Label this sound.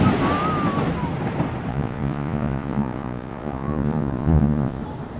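rumble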